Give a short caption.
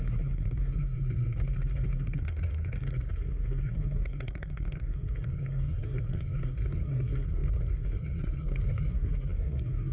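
Helicopter engine and main rotor running steadily in low, level cruise flight, heard from inside the cockpit as a constant low drone.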